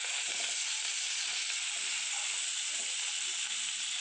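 Steady sizzling hiss of crumbled linguiça sausage frying in oil and a whole chicken breast browning in its juices in pans on the stove.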